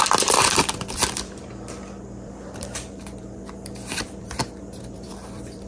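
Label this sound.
booster pack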